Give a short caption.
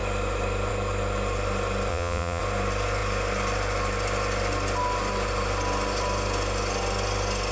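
Drill press running, its twist bit boring into a wooden pen blank cut from a whiskey barrel stave.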